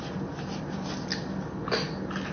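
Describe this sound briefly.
A person chewing banana bread close to the microphone, with a scatter of short clicks and mouth sounds.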